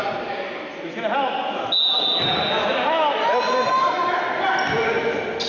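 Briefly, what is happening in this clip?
Indoor basketball game: a basketball bouncing on a hardwood court amid shouts from players and spectators, all echoing in a large gym. A few sharp bangs and short high squeaks stand out.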